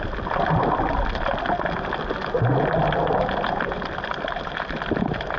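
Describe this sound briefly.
Water sloshing and gurgling around a GoPro sealed in its waterproof housing while snorkeling, muffled, with a constant run of small crackles and ticks.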